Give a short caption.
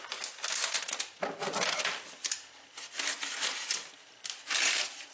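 Soup-mix packets crinkling and rustling as dry onion soup mix is shaken out of them into a glass bowl of broth, with irregular clicks and taps.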